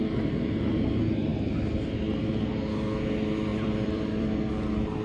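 Propeller aircraft engine running at a steady pitch, a continuous drone with no rise or fall.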